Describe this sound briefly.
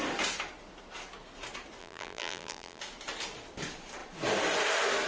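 Power-supply cables and connectors being handled inside a PC case: cable rustling and short plastic clicks.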